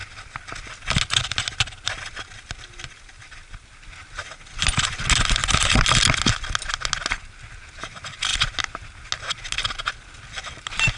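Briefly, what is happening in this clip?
Mountain bike ridden fast down a dirt forest trail: a steady rumble of tyres on packed dirt with the bike rattling and knocking over bumps.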